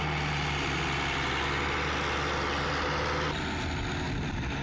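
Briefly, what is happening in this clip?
Farm tractor diesel engines running in a string of short clips.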